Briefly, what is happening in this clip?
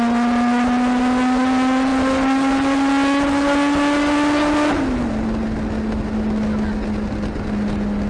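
Turbocharged Honda B16 four-cylinder at full throttle under boost, heard from inside the cabin.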